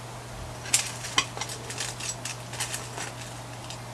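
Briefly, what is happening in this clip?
Pinning fabric by hand.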